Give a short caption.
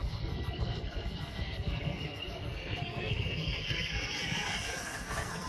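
Engine and road noise inside a car moving at highway speed, a heavy low rumble throughout.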